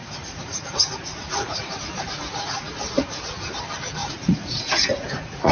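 Microfiber cloth rubbing over inked, heat-embossed cardstock: faint, soft wiping strokes, which lift the ink off the raised embossed images. A single light tap near the end.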